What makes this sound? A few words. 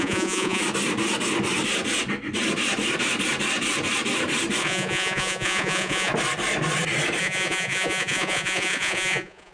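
file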